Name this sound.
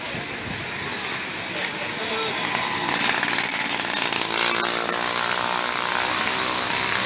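motorcycle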